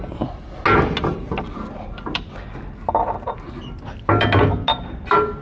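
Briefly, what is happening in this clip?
Irregular metal clanks and knocks as a heavy winch is lifted into its steel mount and hung on the bottom bolt, some clanks ringing briefly.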